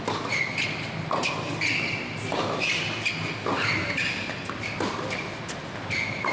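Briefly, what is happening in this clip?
Tennis rally on a hard court.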